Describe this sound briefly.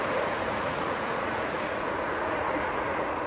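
Airbus A340-300 airliner taxiing on its four CFM56-5C turbofan engines at low power: a steady jet rush with a low rumble beneath it.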